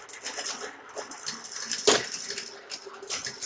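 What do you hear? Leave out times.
Many marbles rolling down a plastic GraviTrax marble-run tower and its rails, clicking and clattering against the track pieces and against each other in a long run of rattling bursts.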